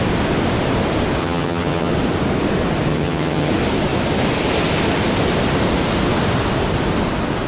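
Ocean surf: a steady rushing wash of breaking waves that eases off near the end.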